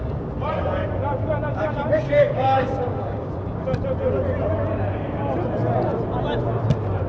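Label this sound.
voices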